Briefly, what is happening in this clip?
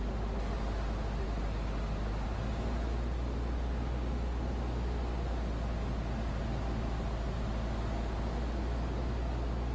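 Waiex light aircraft's piston engine and propeller droning steadily in flight, heard from inside the cockpit, with a deep, even rumble and rushing air.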